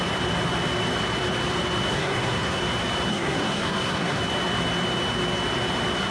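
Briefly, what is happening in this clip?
Flatbed cutting table running.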